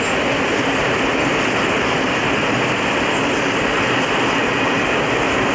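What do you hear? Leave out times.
Freight train of tank wagons rolling past at steady speed, the wheels on the rails making a constant, even rolling noise.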